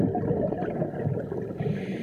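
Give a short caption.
Scuba regulator breathing heard underwater.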